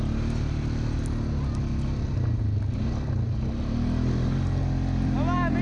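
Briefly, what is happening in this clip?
An ATV engine running hard as it is ridden over snow, its pitch rising and falling as the throttle is worked.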